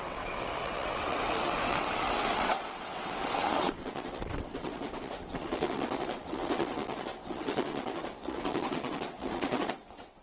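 Metro-North electric multiple-unit commuter train passing close by at speed. Its rumble builds, then its wheels knock over the rail joints in a fast, regular clatter, and the noise drops away sharply near the end as the last car clears.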